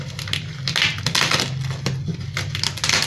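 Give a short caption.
Bubble wrap crinkling and rustling as it is handled and pulled open, with sharp tearing crackles of adhesive tape being pulled off.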